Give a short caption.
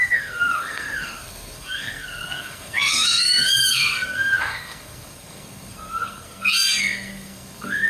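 Newborn British shorthair kittens mewing.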